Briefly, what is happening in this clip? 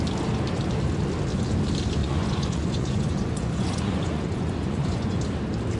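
Water from a garden hose running into a bucket, over a steady low rumble.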